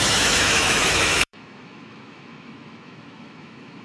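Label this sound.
rain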